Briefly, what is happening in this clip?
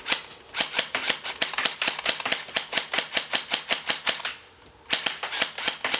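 MP9 electric gel ball blaster firing full-auto, a rapid even rattle of shots.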